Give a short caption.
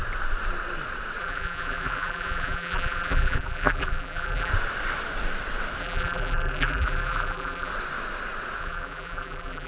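Whitewater rapids rushing loudly from inside a kayak run, a steady roar of churning water with irregular low buffeting on the microphone and a couple of sharp knocks.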